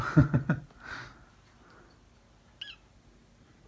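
Kittens at play: a short, loud, low vocal sound with a bending pitch at the start, then quiet, with a brief faint high squeak from a kitten near three seconds in.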